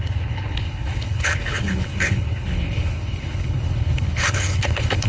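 Scraping, crackling rustles and several sharp clicks over a low steady hum, with a quick cluster of clicks about five seconds in, the loudest of them then.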